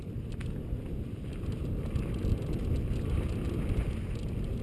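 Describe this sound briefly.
Mountain bike rolling over a dirt singletrack, heard from a handlebar-mounted camera: a low rumble of wind on the microphone and tyres on the trail, with knocks and rattles over bumps.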